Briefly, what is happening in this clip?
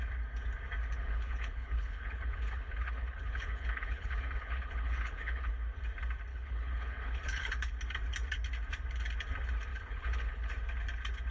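In-cabin sound of a BMW E30 318i rally car driven hard on a gravel stage: its four-cylinder engine is running under load.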